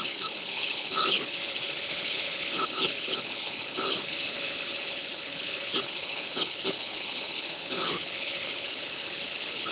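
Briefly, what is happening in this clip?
TW90 belt grinder with a surface grinding attachment running, its abrasive belt hissing steadily against a W2 steel knife blade over a steady hum, with scattered clicks and ticks as the blade is worked across the belt.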